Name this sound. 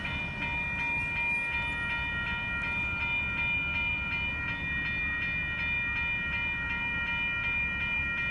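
crossing bell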